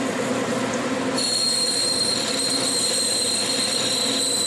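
A Clausing metal lathe runs steadily while a chucking reamer is fed into a spinning brass bushing. About one and a half seconds in, a high, steady squeal starts as the reamer cuts the brass, and it holds on.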